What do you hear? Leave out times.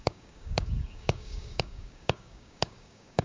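A 32 oz Tekton rubber mallet strikes the flat head of a 12-inch steel tent stake, driving it into hard, compacted dirt.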